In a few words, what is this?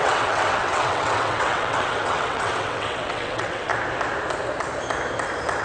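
ping-pong ball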